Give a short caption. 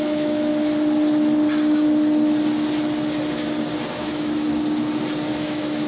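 A workshop dust collector running steadily.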